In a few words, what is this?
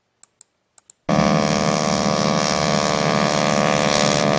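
engine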